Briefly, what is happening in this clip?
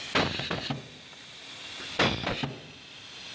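Pneumatic cable insulation cutting machine: a steady hiss of compressed air.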